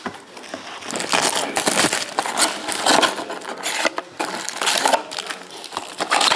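Clear plastic wrapping and foil trading-card packs crinkling and rustling in irregular bursts as they are handled and stacked.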